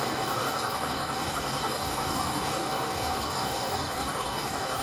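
ZSFQ1300 paper slitter rewinder running steadily, a paper web feeding over its rollers onto the rewind shaft: an even mechanical running noise with a thin steady tone through it.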